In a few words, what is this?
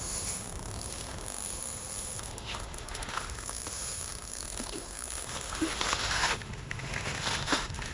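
fishing reel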